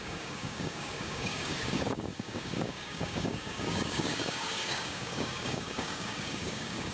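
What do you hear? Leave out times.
Bagnall 0-6-0 saddle-tank steam locomotive hauling a train of coaches slowly past at close range.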